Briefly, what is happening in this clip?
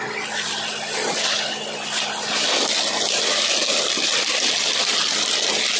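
Sacks of tube ice being handled.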